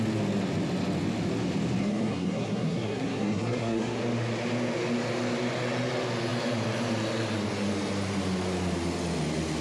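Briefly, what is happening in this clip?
Volvo pulling truck's diesel engine at full throttle as it drags the pulling sled down the track, loud and steady, with a thin high whine above the engine note.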